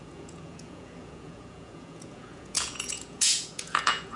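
A burst of hard metallic clinks and clatter starting about three seconds in: a metal wire stripper being handled and set down on a granite countertop.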